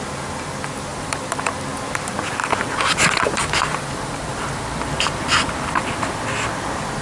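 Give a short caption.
Soft scattered rustles and clicks of small kittens crawling and scrabbling over bed sheets.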